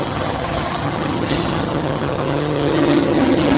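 Engine of a heavy road vehicle rumbling steadily, growing a little louder near the end, with a brief hiss about one and a half seconds in.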